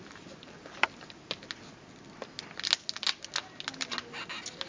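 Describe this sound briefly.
Plastic packaging of a suction catheter crinkling and crackling in gloved hands as it is opened, with many irregular small crackles.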